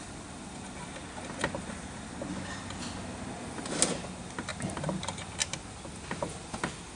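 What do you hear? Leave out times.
Scattered small metal clicks and taps as the parts of a Mk4 VW Jetta short-throw shifter assembly are handled and fitted by hand.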